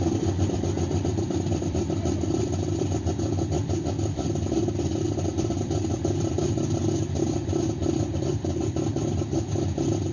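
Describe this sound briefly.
John Deere competition pulling tractor's engine idling through its twin vertical stacks.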